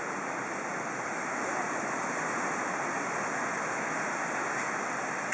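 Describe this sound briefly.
Surf breaking on a sandy beach.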